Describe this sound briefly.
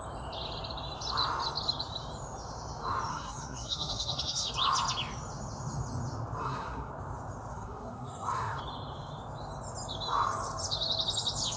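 Songbirds chirping and singing in fast trilled phrases.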